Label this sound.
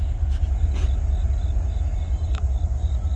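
insect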